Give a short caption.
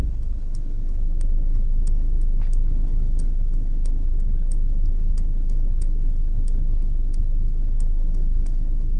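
Steady low rumble of a car on the move, heard from inside the cabin.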